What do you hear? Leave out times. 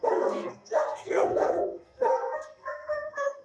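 Shelter dogs barking without let-up, short loud barks coming one after another, often overlapping.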